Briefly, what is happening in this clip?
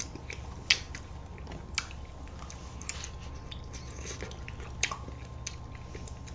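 Close-miked eating sounds as two people spoon and eat soft ice cream: quiet mouth and lip sounds with a few sharp clicks scattered through, over a steady low hum.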